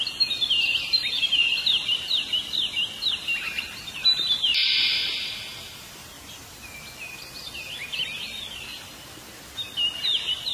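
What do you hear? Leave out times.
Songbird singing.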